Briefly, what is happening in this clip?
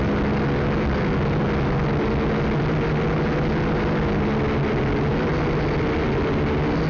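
Syma X5 toy quadcopter's small brushed motors and propellers running loudly, a steady whine whose pitch wavers up and down with the throttle.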